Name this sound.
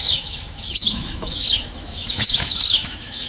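bird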